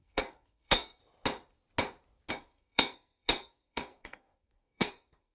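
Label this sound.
hammer on anvil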